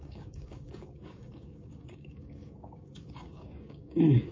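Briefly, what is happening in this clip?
Close-up chewing and biting of a sub sandwich, with soft bread and crunchy lettuce giving many small wet clicks and crunches.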